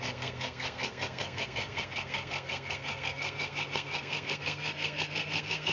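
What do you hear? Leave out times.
A turbocharged Super Stock/Pro Stock pulling tractor engine makes a run. It lopes with a rising turbo whine.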